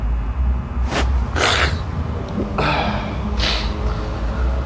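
A man's heavy breathing: four short sniffs and exhales in quick succession, over a steady low hum.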